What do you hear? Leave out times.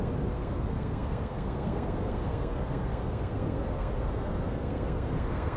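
Steady wind rushing over the microphone, with the low rumble of a vehicle driving along a paved road.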